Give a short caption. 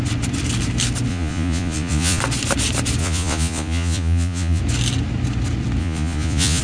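Cloth rag rubbing and wiping pinball drop-target parts, scrubbing off old sticky grease, with faint scattered ticks and scuffs.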